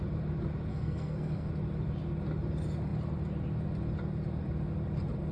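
A steady low hum, with one short sharp click near the end.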